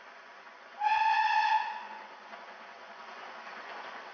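Steam whistle of BR Standard Class 4MT 2-6-4 tank locomotive No 80151: one short, loud blast of a single note about a second in. Under it runs the steady rumble of the approaching engine, which swells slightly as the locomotive nears the tunnel mouth.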